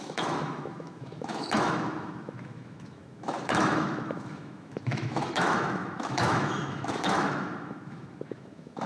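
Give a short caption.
Squash rally.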